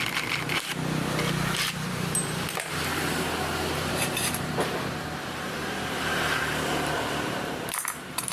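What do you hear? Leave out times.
Small metal screws and parts of a chainsaw carburetor clinking against a stainless steel bowl and each other as the carburetor is taken apart. The clicks come scattered.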